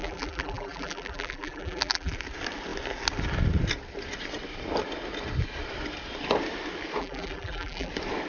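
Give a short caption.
Bicycle being ridden over a rough dirt track.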